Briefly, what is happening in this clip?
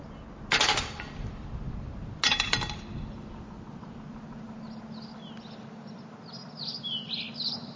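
A metal pogo stick drops onto asphalt and clatters.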